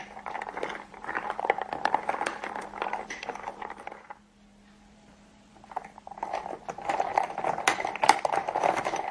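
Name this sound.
ice in glass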